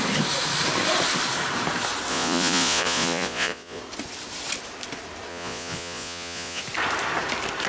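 Bare feet scuffing and stepping over dry leaves, dirt and stone, with rustling and scattered sharp clicks and knocks. The sound breaks off abruptly about three and a half seconds in, then carries on quieter.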